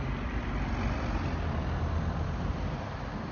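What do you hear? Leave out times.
Volvo B9TL double-decker bus's diesel engine running at a stop.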